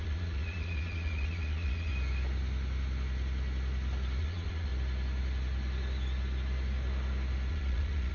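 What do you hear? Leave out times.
Rollback tow truck's engine running at a steady idle while the tilted bed is worked.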